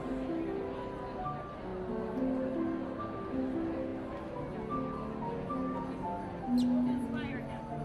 neoscenes: holiday piano for shoppers
Pleasanton, CA, USA, December 2010